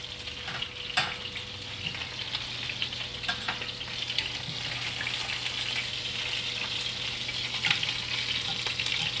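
Lamb chops sizzling steadily in hot oil in a cast iron frying pan, with a few sharp clicks of metal tongs against the pan as the chops are moved.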